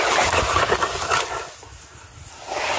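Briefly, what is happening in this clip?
Footsteps crunching and rustling through dry grass and brush, irregular.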